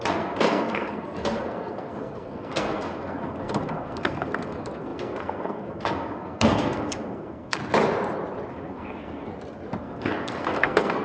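Foosball play on an Ullrich Sport table: irregular sharp clacks and thuds as the ball is struck and trapped by the rods' plastic players, the loudest about six and a half seconds in.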